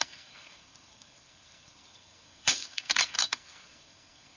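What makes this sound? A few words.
rifle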